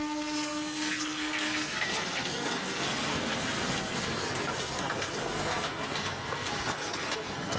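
A narrow-gauge train running, its wheels clattering over the rail joints in many sharp clicks over a steady rumble. A steady pitched tone cuts off about one and a half seconds in.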